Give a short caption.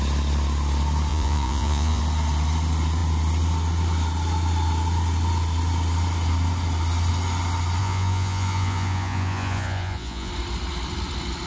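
Isuzu Giga dump truck's diesel engine passing close and pulling away.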